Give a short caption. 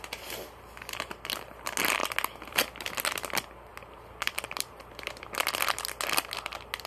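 Clear plastic packaging bag of a squishy toy crinkling in irregular crackles as it is handled.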